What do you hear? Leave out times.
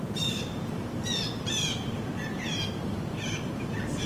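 Birds chirping.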